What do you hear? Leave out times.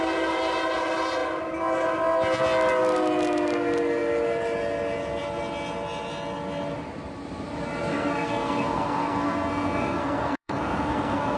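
Freight train passing.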